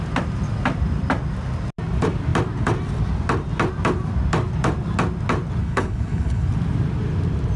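Meat cleaver chopping roast meat on a wooden chopping block: about fifteen sharp chops, a few spaced ones and then a quicker run of about three a second, stopping about six seconds in. A steady low background hum runs underneath.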